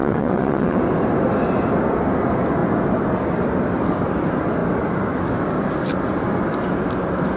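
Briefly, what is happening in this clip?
Steady low outdoor rumble, with a few light clicks in the later part.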